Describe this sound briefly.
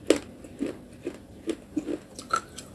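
Close-up chewing and biting of soft wet clay paste, with many short, sharp crunches.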